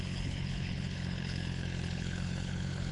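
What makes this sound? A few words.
tractor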